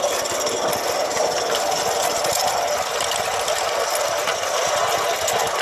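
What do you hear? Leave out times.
Roundhouse George live-steam garden-railway locomotive running with its train, heard from a wagon coupled close behind it: a steady quick mechanical chatter with many irregular clicks from the wheels on the track.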